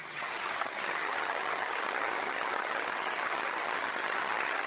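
A large congregation applauding, building over about the first second and then holding steady.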